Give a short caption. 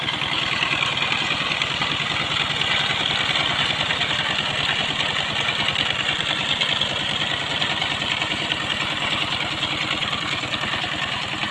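Single-cylinder diesel engine of a two-wheel power tiller running steadily under load as its cage wheels puddle a flooded paddy field.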